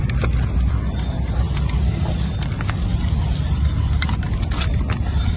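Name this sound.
spray paint can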